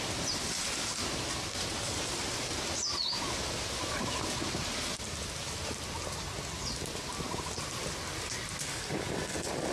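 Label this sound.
outdoor ambience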